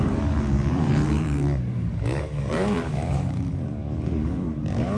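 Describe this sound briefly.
Motocross bikes racing on a dirt track, their engines revving hard and dropping back again and again as riders accelerate out of turns and over jumps. The pitch keeps rising and falling, with more than one bike heard at once at times.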